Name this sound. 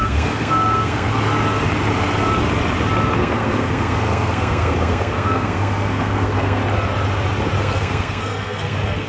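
heavy machinery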